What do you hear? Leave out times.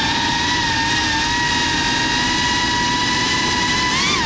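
GEPRC FPV quadcopter's motors and propellers whining steadily, the pitch drifting up and down with throttle, over a low wind rumble on the onboard camera's microphone.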